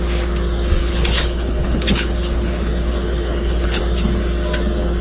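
Kitchen knife paring the dry papery skin off a whole onion: a few short, crisp scraping and crackling strokes spaced irregularly.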